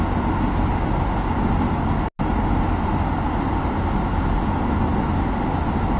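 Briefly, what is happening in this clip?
Keisei 3050-series electric train running at speed, heard from the driver's cab: a steady rumble of wheels and traction motors.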